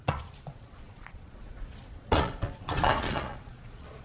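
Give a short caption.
Wooden spoon and pan knocking and scraping against a stainless steel mixing bowl while fried diced bacon is stirred into dry bread cubes.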